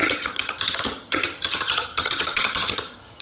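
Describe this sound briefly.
Typing on a Ducky Shine 3 TKL mechanical keyboard with tactile, non-clicky Cherry MX Brown switches: a fast, continuous patter of keystroke clacks, with brief pauses now and then.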